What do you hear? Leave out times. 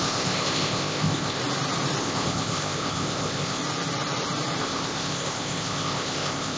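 A row of confetti blower machines running together: a loud, steady rush of air with a constant motor hum underneath.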